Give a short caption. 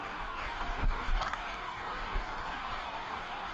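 Rushing whitewater of a creek rapid, heard close up from a kayak running through it.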